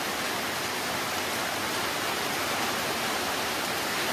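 Heavy rain falling on a corrugated metal roof, a steady even hiss.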